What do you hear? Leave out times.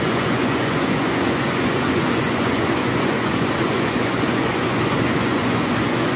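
Water pouring over a small river cascade in a steady, loud rush.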